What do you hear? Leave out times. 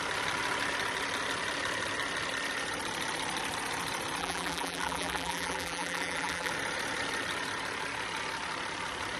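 Caterpillar diesel engine of a 2007 Peterbilt 357 truck idling steadily, heard up close at the open engine bay.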